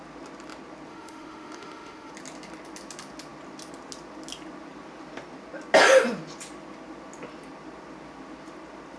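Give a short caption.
Blue crab shells being cracked and picked apart by hand: scattered small clicks and snaps over a faint steady hum.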